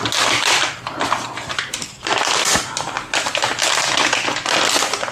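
Metallic anti-static bag crinkling and rustling as it is handled with a graphics card sealed inside, in four bursts of about a second each.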